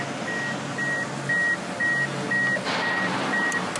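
Dashboard warning chime of a 2004 Mazda MPV beeping about twice a second in a steady high tone. About three seconds in, a louder rush as the 3.0 L V6 is cranked and catches; the chime stops, with a couple of sharp clicks near the end.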